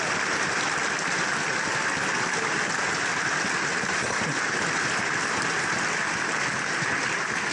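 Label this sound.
applause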